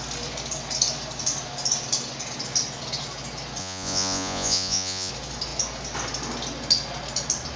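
Aerosol can of expanding polyurethane foam being dispensed through its straw: irregular soft crackles and pops as the foam sputters out, over a steady low hum.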